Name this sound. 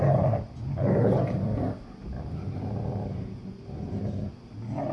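dog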